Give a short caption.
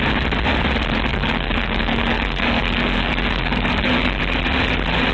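Motorcycle trike's engine running hard at racing pace, its pitch rising and falling with throttle and gear changes, under a constant loud rush of noise.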